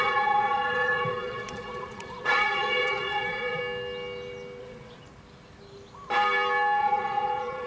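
English change-ringing church bell in the cathedral tower, struck three times, about two and a half and then four seconds apart. Each stroke rings on as a cluster of steady tones and slowly dies away.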